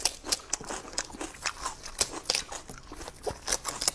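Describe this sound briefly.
Close-miked biting and chewing of raw watermelon flesh: a fast, continuous run of crisp crunches.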